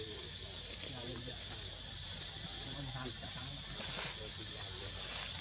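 Steady, high-pitched drone of an insect chorus in the trees, with faint voices underneath.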